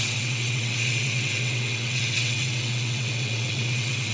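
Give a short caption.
Vibratory bowl feeder running with a steady low hum while glass micro vials rattle and clatter in the bowl and along its feed track.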